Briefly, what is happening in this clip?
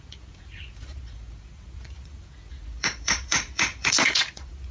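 Hammer blows driving a long metal rod into a trackball's solid resin ball.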